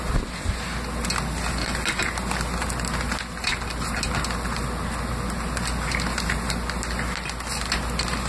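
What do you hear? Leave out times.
Scattered light clicks and taps of a doll being swung by hand around a toy gymnastics bar, its hands and grips knocking on the bar, over a low steady hum.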